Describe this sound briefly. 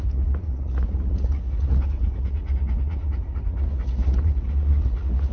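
A dog panting steadily inside a moving off-road vehicle's cabin, over the vehicle's low rumble on a rough dirt trail, with frequent small knocks and rattles from the bumps.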